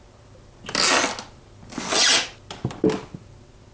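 Two short, soft rustling swishes about a second apart, then a light click near the end.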